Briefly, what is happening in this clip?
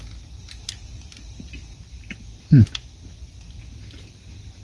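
A person eating a soft-baked biscuit.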